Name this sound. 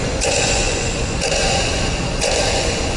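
wall clock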